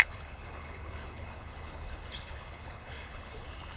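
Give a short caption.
Steady low rumble of fast-flowing creek water and wind on the microphone.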